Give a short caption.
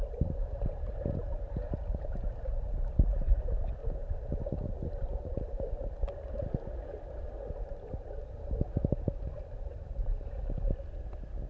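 Underwater sound picked up by a submerged camera: a low rumble of moving water with many small knocks and a steady hum.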